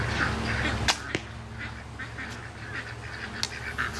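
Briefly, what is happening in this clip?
A traditional bow shot.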